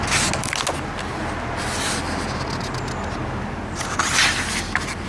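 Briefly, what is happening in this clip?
Stiff, paint- and collage-covered pages of an art journal being turned and handled.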